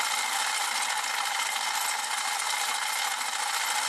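Molecular motion demonstrator running, its vibrating sides shaking a tray of glass beads so they rattle rapidly and steadily against the tray walls and each other.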